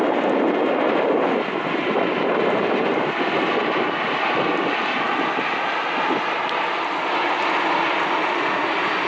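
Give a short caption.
Jet noise from a Boeing 737-800's CFM56-7B turbofan engines on final approach, gear down, a steady rush that holds as the airliner flies past.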